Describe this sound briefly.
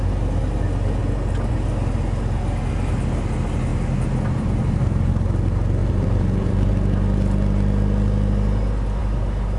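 1990 Mazda Miata's Rotrex-supercharged 1.8 litre four-cylinder, heard mostly as exhaust from a mic at the rear bumper. Its revs climb and drop several times.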